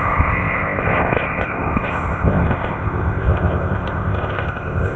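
Steady rumble of wind on the microphone and road noise on a moving motorbike in traffic.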